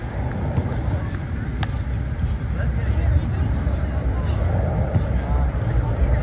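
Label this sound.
volleyball hit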